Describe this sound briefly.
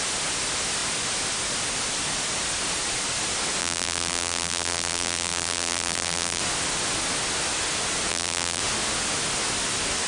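Loud, steady static hiss like white noise, unchanging throughout, with no sound of the fight or the crowd in it.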